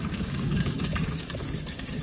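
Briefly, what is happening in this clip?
Spring water running and pouring steadily, faint.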